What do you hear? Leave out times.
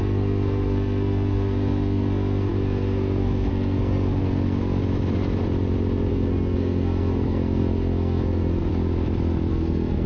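Yamaha YFZ450R sport quad's single-cylinder four-stroke engine running under way at a steady cruise.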